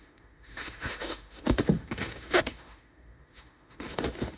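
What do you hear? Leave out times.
Carded Pez dispensers in plastic blister packs being handled and shuffled.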